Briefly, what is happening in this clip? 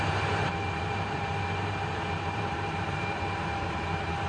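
Geared-head metal lathe running with a steady gear whine.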